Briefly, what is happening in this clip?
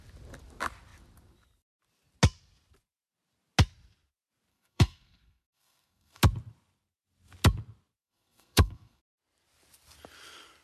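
Skateboard wheels rolling and turning on pavement.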